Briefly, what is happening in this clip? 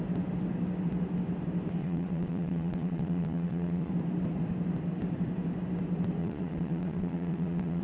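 Airbus A320's jet engines and rolling wheels heard from inside the cabin while taxiing: a steady loud drone over a rumbling noise.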